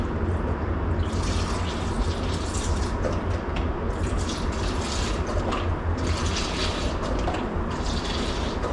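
Beef stock poured from a carton into a plastic mixing bowl, splashing in several separate pours of about a second each, over a steady low hum.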